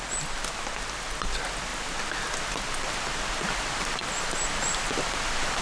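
Steady rush of water with scattered sharp drip-like ticks and splashes.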